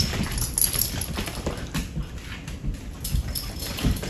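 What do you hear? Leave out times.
Dogs playing rough on a hardwood floor: claws clicking and scrabbling on the wood, with irregular thumps and bumps as they wrestle over a toy.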